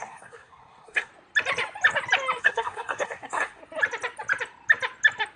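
African wild dogs twittering: a rapid string of short, high-pitched chirping calls that starts about one and a half seconds in.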